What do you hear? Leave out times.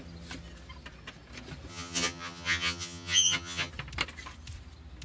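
Mounting bracket and its fasteners being handled and fitted up under a car.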